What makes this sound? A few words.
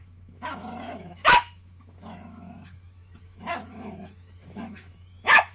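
dog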